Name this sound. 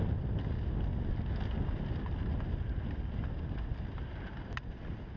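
wind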